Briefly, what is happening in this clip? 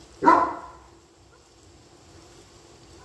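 German Shepherd barking on guard.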